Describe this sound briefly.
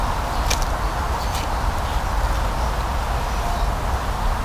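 Split birch kindling being handled and lit.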